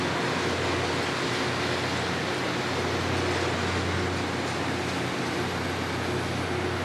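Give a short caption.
Loram rail grinder train passing at close range: diesel engines running with a steady low hum under the continuous rolling noise of its grinding cars and tank cars.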